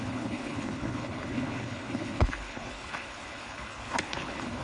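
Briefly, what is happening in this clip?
Steady rain falling, with a few sharp knocks.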